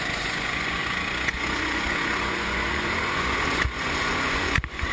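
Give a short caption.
Go-kart engine heard from on board, running hard throughout, with the revs rising and falling through the corners and a few brief sharp dips.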